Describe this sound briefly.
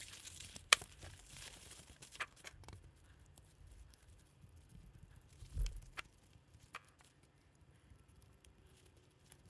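Handling sounds from cleaning small blued steel wrench parts: scattered sharp clicks of metal parts knocking together or being set down.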